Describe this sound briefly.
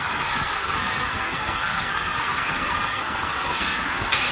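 Belt-driven wood lathe running while a hand-held abrasive is pressed against a spinning wooden plate.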